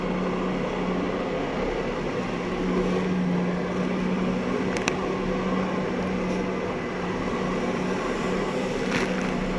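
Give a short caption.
Jet ski engine running steadily under sustained throttle, its jet pump driving water up the hose to a flyboard, with a hiss of water spray throughout.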